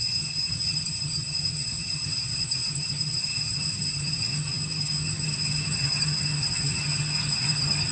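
Altar bells ringing at the elevation of the chalice during the consecration: a steady, high, sustained ringing over a low rumble.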